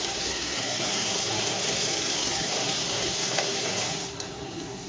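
Juki industrial sewing machine running a test seam through cloth: the motor's whine climbs as it speeds up over the first second, runs steadily, then stops about four seconds in.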